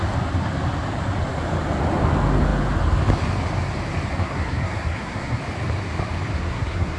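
Water gushing steadily out of a channel outlet and splashing into a net fish trap: a constant rushing splash.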